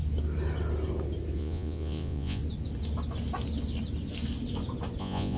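Hens giving short, quiet clucks now and then while dust bathing, with scattered soft scratchy clicks over a low steady rumble.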